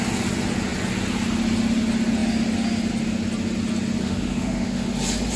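Steady low mechanical hum, an unchanging drone, with a few faint ticks near the end.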